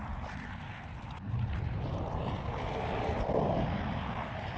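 Steady road noise from highway traffic, growing louder about one and a half seconds in, with wind rumbling on the microphone.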